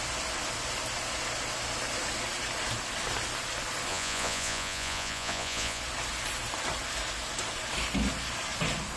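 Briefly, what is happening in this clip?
Onions and sliced meat sizzling in butter in a wok, with a steady frying hiss, stirred with a wooden spatula.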